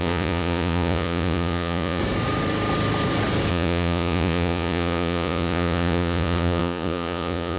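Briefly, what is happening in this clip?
Auto-rickshaw's small engine running steadily as it drives along at speed, with road and wind noise, heard from inside the open passenger cabin.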